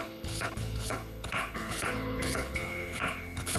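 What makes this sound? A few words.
knife chopping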